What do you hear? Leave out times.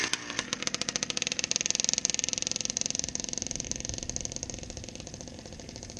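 Dirt bike engines.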